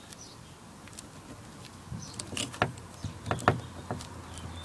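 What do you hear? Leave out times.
Metal garden weeder prying at a plastic door-card clip lodged in a car door's mounting hole, with scattered scrapes and sharp clicks as the tool slips against the clip and the door metal. The clip does not come free.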